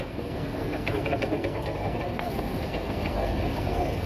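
Busy street noise: a steady rumble of traffic and crowd, with a few faint scattered clicks and rattles.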